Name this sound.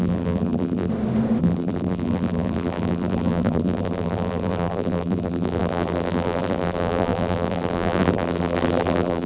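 waves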